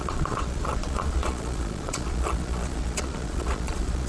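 Small precision screwdriver clicking in a tiny screw as it is backed out of a plastic battery pack case: a quick run of light clicks in the first second or so, then scattered single clicks.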